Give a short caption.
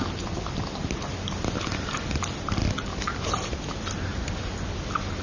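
A dog (pug–Jack Russell cross) chewing and mouthing a rubber Kong Bone toy to get at the treats stuffed inside: faint, irregular small clicks and crunches.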